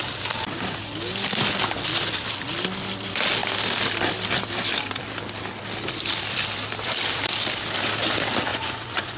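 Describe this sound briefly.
Orange-tree leaves and branches rustling with sharp clicks as fruit is picked by hand. A bird calls in the background with short low, curved notes several times.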